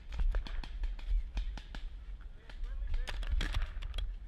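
Paintball markers firing: an irregular run of sharp pops, coming thickest about three and a half seconds in.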